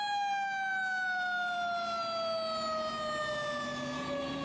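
Fire truck siren sounding as a tiller ladder truck pulls out: one long tone that falls slowly and steadily in pitch. A fainter, lower tone rises near the end.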